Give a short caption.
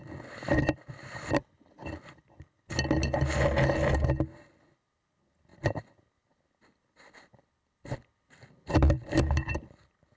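Irregular bursts of scraping and knocking on an action camera's waterproof housing underwater, with sharp clicks in between.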